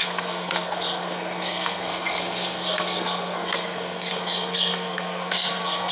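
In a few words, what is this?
birds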